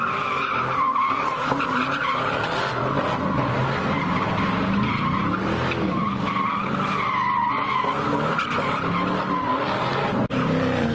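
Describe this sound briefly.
Cars doing donuts: a continuous tire screech that wavers in pitch as the car circles, over engines revving hard at high rpm.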